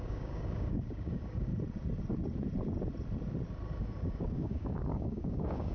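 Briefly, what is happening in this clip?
Loud, rough wind rumble on the microphone of a camera carried along on a moving bicycle.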